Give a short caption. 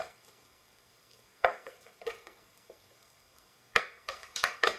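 A metal spoon scraping and tapping as wet dog food is scooped from a plastic tub into a plastic slow-feeder bowl, in short irregular strokes.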